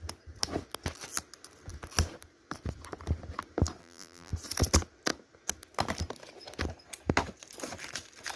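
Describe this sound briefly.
Plastic wrap crinkling and tearing, with many sharp clicks and knocks from plastic DVD cases being handled.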